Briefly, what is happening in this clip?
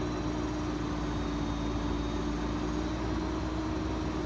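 Mack Granite garbage truck's diesel engine running steadily with a constant droning tone, with no rise or fall in speed, while it powers the truck's crane.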